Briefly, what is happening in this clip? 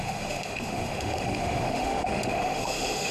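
Scuba diver breathing through a regulator underwater.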